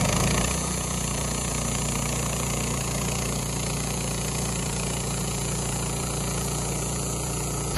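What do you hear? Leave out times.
Wood-Mizer LT15 portable band sawmill running steadily, its blade sawing a board off a sugar pine cant.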